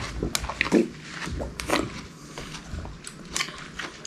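Watermelon being bitten into and chewed, with irregular soft crunches.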